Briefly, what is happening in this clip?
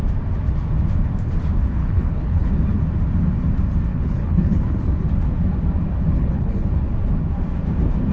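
Steady low rumble of a passenger train coach running along the track, heard from a seat inside the carriage.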